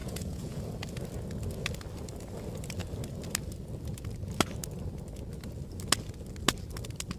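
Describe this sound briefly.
Wood fire burning.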